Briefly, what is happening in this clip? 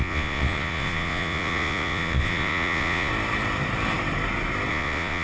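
Dirt bike engine running under varying throttle, its pitch rising and falling.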